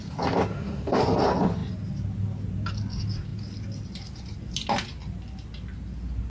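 Screwdriver prying at the distributor housing of a Suzuki Carry 1.0 engine to work it loose from its seat: a sharp metal click, a brief scrape about a second in, and another sharp click about five seconds in.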